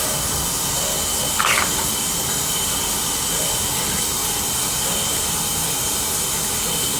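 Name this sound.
hiss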